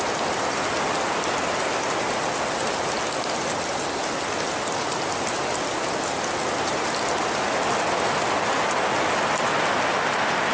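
Falling wet snow pattering on surfaces: a soft, steady hiss dotted with faint ticks, swelling slightly near the end.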